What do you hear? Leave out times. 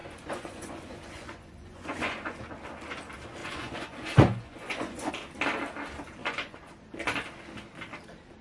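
Hands packing items into a large denim tote bag: irregular rustling of the fabric and items, with scattered clicks and light knocks as things are set inside.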